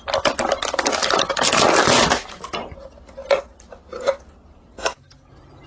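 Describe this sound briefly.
A plastic label being peeled and torn off a PET drink bottle by gloved hands, with sharp crackles of the plastic.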